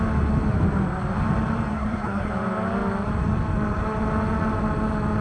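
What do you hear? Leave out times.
Multirotor drone's motors and propellers whirring as it flies: a steady hum under several whining tones that waver up and down in pitch.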